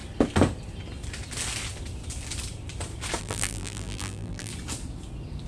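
Two loud knocks close together about half a second in, then rustling and scattered light clicks: a string trimmer's drive shaft and parts being handled on a workbench.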